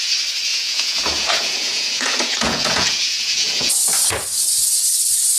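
Refrigerator drawer pulled open and a plastic storage container lifted out and carried to a counter: a few irregular knocks and clatters over a steady hiss.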